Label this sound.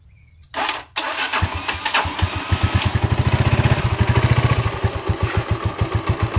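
motorcycle engine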